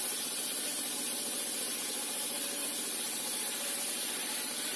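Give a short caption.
Homemade table circular saw, driven by a single-cylinder diesel engine, running steadily while ripping a long timber plank lengthwise.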